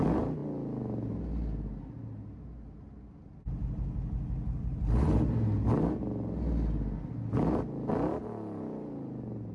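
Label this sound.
truck exhaust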